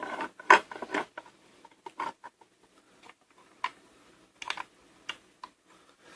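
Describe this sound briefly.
Light, irregular metal clicks and scrapes from a Taylor Group 2 safe combination lock as its cam and wheel pack are turned by hand, with the lever nose riding on the wheels.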